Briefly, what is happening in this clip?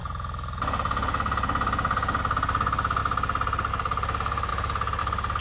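VST Shakti 95DI Ignito power weeder's single-cylinder diesel engine chugging steadily under load as its tines till the soil between crop rows.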